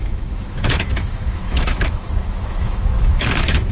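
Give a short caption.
Low rumble of wind and rolling over rough asphalt on a moving, low-mounted action camera.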